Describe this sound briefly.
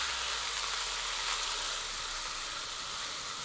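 A hot pan of fried vegetables and tomato paste sizzling and steaming steadily as milk is poured in to deglaze it, with a utensil stirring.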